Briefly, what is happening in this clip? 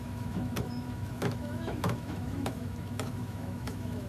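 Clatter at a fritter stall: irregular clicks and light knocks over a steady hum.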